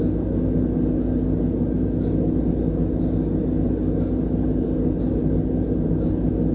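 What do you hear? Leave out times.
A steady low hum, like a motor running.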